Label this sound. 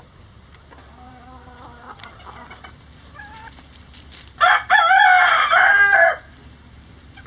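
rooster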